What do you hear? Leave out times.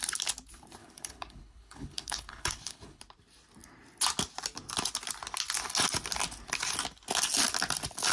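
Plastic shrink wrap crinkling and tearing as it is stripped off a cardboard card box.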